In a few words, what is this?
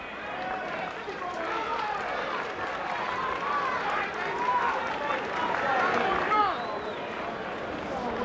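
boxing bell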